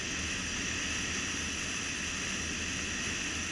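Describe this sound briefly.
Steady rush of wind and road noise from a car driving at speed, unchanging throughout.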